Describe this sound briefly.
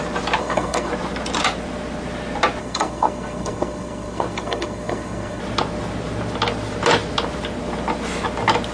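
Irregular clicks and small taps of a long-shaft Phillips screwdriver turning out screws and knocking against a first-generation PlayStation 3's plastic case.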